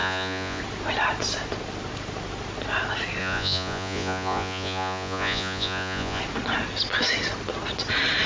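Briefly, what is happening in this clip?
Speech only: a person whispering softly on and off.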